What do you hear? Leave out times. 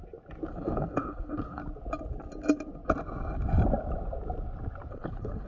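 Muffled rushing and gurgling of water heard through a camera held underwater.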